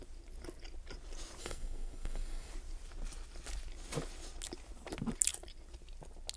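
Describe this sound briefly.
Close-miked biting and chewing of a soft-bun hot dog: wet mouth smacks and small clicks, over and over.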